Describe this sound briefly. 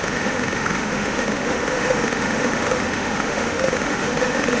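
British Seagull two-stroke outboard engine running steadily in a test tank, its propeller churning the water.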